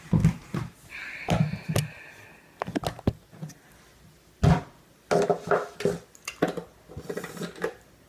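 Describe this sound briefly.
Irregular knocks, thumps and rustling close to the microphone: a phone being handled and rubbed against clothing.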